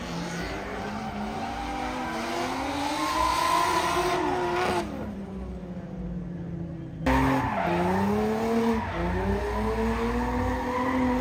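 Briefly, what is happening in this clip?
Drift cars' engines revving up and down hard through slides, with tyres skidding and squealing. The sound breaks off abruptly a few times.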